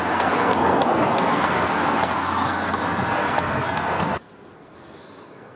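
Horses' hooves clip-clopping on a path under a loud rushing noise, which cuts off abruptly about four seconds in, leaving only faint wind.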